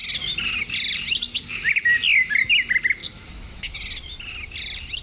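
Many small birds chirping together in a busy chorus of short, overlapping calls, starting a moment after a brief gap.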